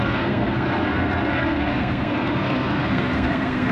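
British Airways Boeing 777 climbing away after takeoff, its twin jet engines giving a loud, steady roar with a faint steady whine on top.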